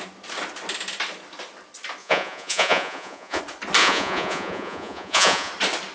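Wooden door of a 1929 funicular car being unlatched and opened by hand, with a series of clacks and knocks.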